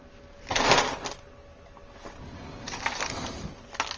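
Small tools and objects being handled on a workbench: a short rustling rush about a second in, then a few light clicks and rattles near the end.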